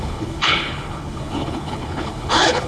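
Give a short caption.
Handling noise from a gloved hand tilting and swirling a plaster-backed silicone mold with liquid resin inside.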